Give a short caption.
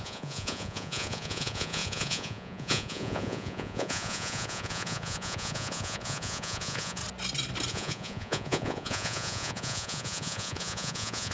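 Arc welding crackling as chain links are welded onto flat steel bars. It comes in stretches that stop and restart several times.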